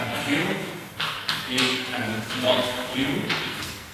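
Chalk writing on a blackboard, with several sharp taps as letters and symbols are struck onto the board. A man's voice speaks between the taps.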